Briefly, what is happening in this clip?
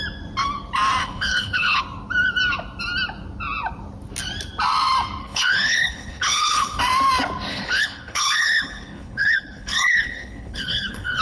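Australian magpie warbling: a long run of short, quavering, gliding calls.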